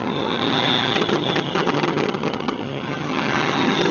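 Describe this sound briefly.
A fireworks display: a dense run of bangs and crackling shell bursts.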